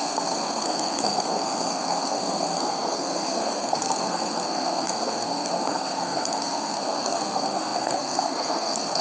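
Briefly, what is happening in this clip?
Campfire crackling with scattered sharp pops, over a steady high chirring of crickets.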